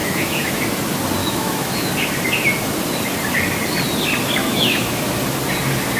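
Small birds chirping and calling in short, quick phrases over a low, steady background noise.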